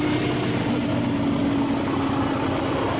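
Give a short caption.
CC201 diesel-electric locomotive hauling a passenger train as it approaches and passes.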